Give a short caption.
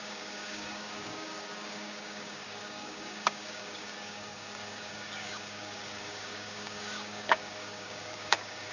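Workshop handling sounds on a plywood box and its lid: a few sharp clicks and short squeaks over a steady hum.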